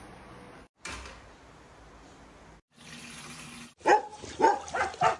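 Dogs barking, about four sharp barks in quick succession starting about three and a half seconds in, the loudest sound. Before that, only a quiet steady hiss that breaks off twice.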